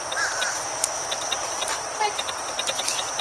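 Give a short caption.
Steady high-pitched insect drone, with scattered short bird chirps and a few sharp clicks.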